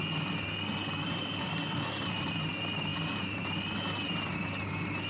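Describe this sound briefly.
Siemens food processor motor running steadily with a high whine, its blade grinding chilled ground pork and beef into a smooth paste for Vietnamese pork roll.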